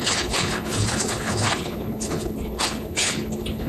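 Sealed wrapper pouch of a BinaxNOW antigen test card being torn open and unwrapped by hand: faint, scattered crinkles and rustles of the packaging.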